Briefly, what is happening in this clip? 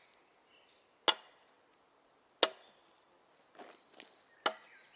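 A wooden club striking an upright wooden pole.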